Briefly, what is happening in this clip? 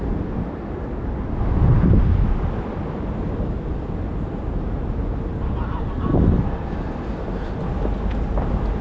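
Wind buffeting the microphone over a steady low outdoor rumble.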